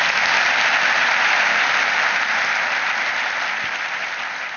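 Audience applauding, a steady wash of clapping that slowly fades near the end.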